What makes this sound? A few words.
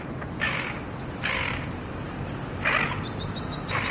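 duck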